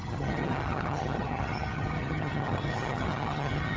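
Oil train tank cars rolling past at close range: a steady low rumble of steel wheels on the rails, with a sharper knock just under a second in.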